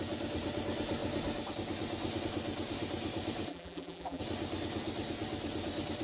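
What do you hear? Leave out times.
Automatic wall-painting rig running: a compressed-air paint spray gun hissing steadily over the continuous hum of its motors and air compressor.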